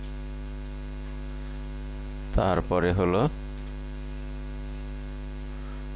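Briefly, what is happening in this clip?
Steady electrical mains hum on the recording, a constant buzz with many evenly spaced overtones. Three short bursts of a man's voice speaking Bengali number words sit over it and are louder than the hum.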